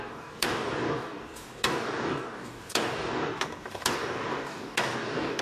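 Handgun fired five times, about one shot a second, each crack followed by a long echo. A few fainter sharp cracks fall between the shots.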